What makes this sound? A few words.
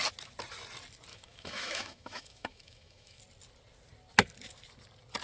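knocking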